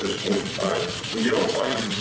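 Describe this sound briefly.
White sponge scrubbing the metal burner cap of a gas stove in quick back-and-forth strokes, a continuous scratchy rubbing.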